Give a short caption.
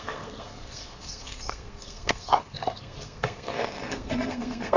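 Kitchen knife cutting and sawing through a large piece of raw beef on a plastic tray on a wooden table.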